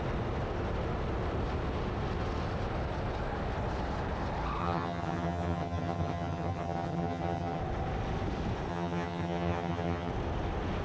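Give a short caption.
Sodi RX-8 270cc four-stroke kart engine running hard around the track, its pitch rising and falling with the throttle, under a steady rush of noise on the helmet-mounted microphone.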